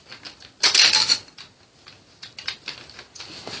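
Plastic toy bricks clicking and rattling as they are handled and pressed onto a Lego build: a quick run of small clicks, loudest in a cluster about a second in.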